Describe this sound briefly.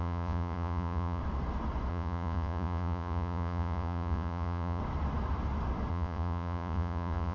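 Steady flight-deck noise in an Airbus A340-600 during push-back: a constant low hum under an even rush of air, with faint steady tones above it.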